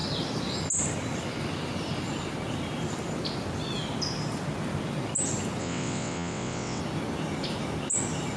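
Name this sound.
woodland ambience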